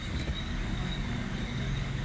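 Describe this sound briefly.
Steady low rumbling background noise with a thin steady high whine, and a few faint keyboard clicks as a comment is typed.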